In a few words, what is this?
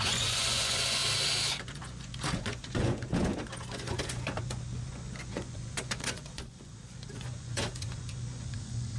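cordless drill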